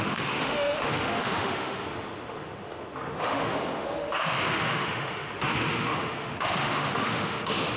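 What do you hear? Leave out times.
Basketballs bouncing on a hardwood gym floor: irregular sharp thuds, each echoing in the large hall.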